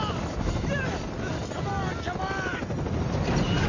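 Helicopter hovering close overhead, its rotor noise and downwash wind making a steady, loud rush. Men's voices shout over it several times.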